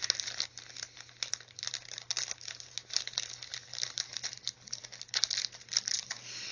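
Plastic toy packaging crinkling as it is handled and opened, an irregular run of crackles.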